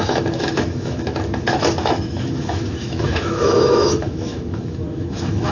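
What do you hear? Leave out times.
Handling noise from a rubber gas mask and a loose robe: fabric rustling with scattered light clicks and knocks as the mask straps are adjusted.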